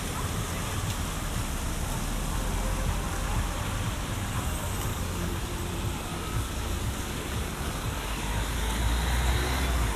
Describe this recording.
short walk with ambeo headset on Dzintars Concert Hall street